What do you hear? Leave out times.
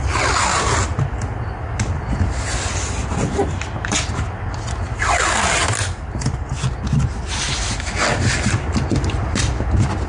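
Blue painter's tape being pulled off the roll in long strips, torn and pressed onto a window frame: three long pulls from the roll, each falling in pitch, among many small clicks and rustles of handling the tape.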